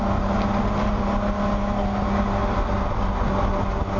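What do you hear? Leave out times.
BMW E30 race car's inline-six engine pulling hard on track, heard from inside the car over heavy wind and road rumble.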